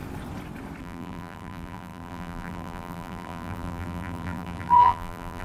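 A single short, loud call from a domestic waterfowl about four and a half seconds in, over a faint steady background.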